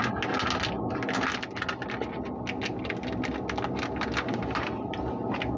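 Plastic soap wrapper crinkling and crackling as hands fold it around a Lux soap bar, in quick irregular crackles that are densest in the first two seconds, over a steady low background drone.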